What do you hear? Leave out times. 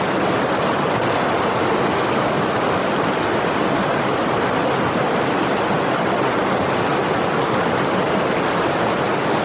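Mountain stream rushing over rocks and riffles in a steady, even rush.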